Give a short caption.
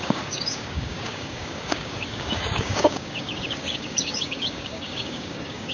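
Chicks peeping: a faint, steady run of many short high peeps.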